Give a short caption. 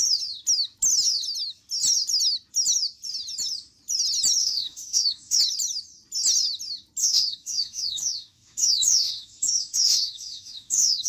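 A crowded cage of white-eyes chirping and singing all at once: a loud, unbroken chorus of high, quick, overlapping twittering phrases.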